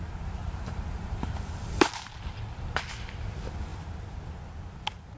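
A baseball pitch smacking into the catcher's leather mitt with a sharp pop about two seconds in. Two fainter smacks follow, about a second and three seconds later, over a steady low rumble of wind on the microphone.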